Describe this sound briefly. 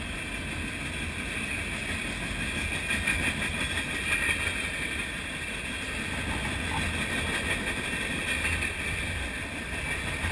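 Freight train rolling past close by: a steady rumble and clatter of steel wheels on rail with a high, steady squeal from the wheels.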